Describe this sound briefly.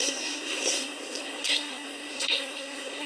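Eating sounds: a person chewing a mouthful of rice porridge with soft wet mouth noises, and a few sharp clicks of a fork and spoon on a plate.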